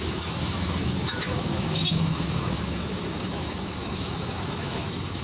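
Onions and tomatoes sizzling steadily on a large flat iron tawa, with a low steady rumble underneath.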